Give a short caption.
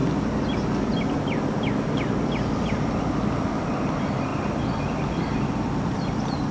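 Steady outdoor background noise with a bird calling over it: two bouts of rapid, short, high chirps.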